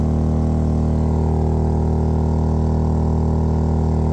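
Maxpeedingrods MXR3500 inverter generator running steadily under heavy load, with two air fryers drawing almost 3 kilowatts from it.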